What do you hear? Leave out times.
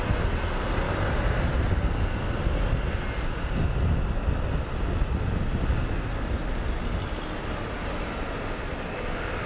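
Road traffic heard while riding along a busy city avenue: a continuous rumble of engines, tyres and wind.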